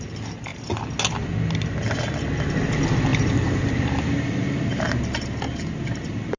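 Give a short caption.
Soaked toor dal being dropped and scraped by hand into a stainless-steel mixer-grinder jar: scattered light clinks and taps on the steel over a low steady hum.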